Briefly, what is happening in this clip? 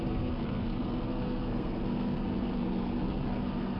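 John Deere self-propelled forage harvester with a six-row maize header running steadily while cutting and chopping maize for silage: a loud, even machine drone at a constant pitch.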